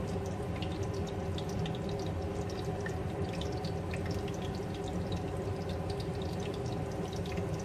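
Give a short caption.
Hot oil sizzling steadily around marinated, egg-coated boneless chicken cubes deep-frying in a pan, with a constant scatter of small crackles and pops.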